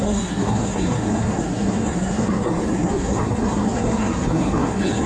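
Bajaj Pulsar NS motorcycle engine running steadily while riding at about 35 km/h, mixed with steady wind rush on the microphone.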